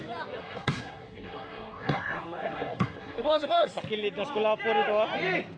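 A volleyball being struck by hand during a rally: a few sharp slaps, the loudest about half a second in, over the voices of a large crowd of spectators that grow louder with shouting near the end.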